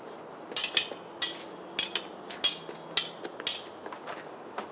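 Thin swords clashing in a duel: a quick, irregular series of about eight to ten sharp metallic clinks, each ringing briefly.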